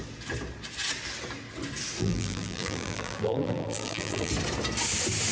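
Clicks, knocks and rattles of hard plastic fittings as a bicycle rear wheel is secured into the wheel mount of a hard-shell bike box. A steady hiss comes in suddenly about four and a half seconds in.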